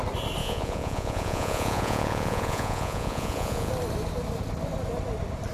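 Motorcycle engines running steadily at idle and low speed, a close, continuous low engine note with a fast even pulse.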